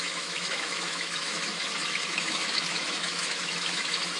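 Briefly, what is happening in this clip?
Steady trickling and splashing of water running through an aquarium sump, with a few faint clicks.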